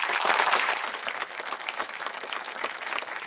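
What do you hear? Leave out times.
Audience applauding.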